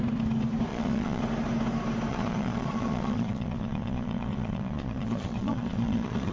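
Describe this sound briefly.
Semi truck's diesel engine idling steadily, a low even hum.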